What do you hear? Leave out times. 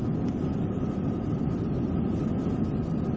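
Jet airliner engines running steadily: an even low rumble with a faint constant whine above it.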